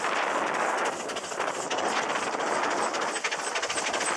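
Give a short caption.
Small steam traction engine running along the road: a rapid, steady chuffing clatter with hiss.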